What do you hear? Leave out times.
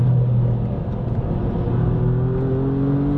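BMW turbocharged straight-six heard from inside the cabin, accelerating hard through the gears on track.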